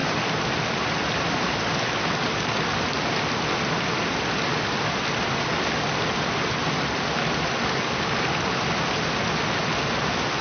Ambiance Waterfall Small Close Loop Stereo
Waterfall - Small Size - Close Recording (loop)
Gear : Sony PCM D100
field-recording, water, loop, relaxing, pcmd100, ambiant, nature, recording, clean, flow, stream, sony, watefall, close, creek, ambient